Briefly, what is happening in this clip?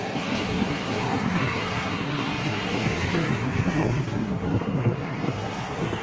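Steady highway traffic passing close: cars, motorcycles, trucks and buses.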